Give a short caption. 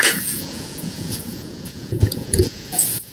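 Several people clapping, heard through a video call's audio.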